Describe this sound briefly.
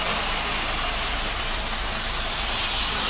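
Road and traffic noise heard from a moving vehicle in city traffic: a steady rumble and hiss of engines and tyres.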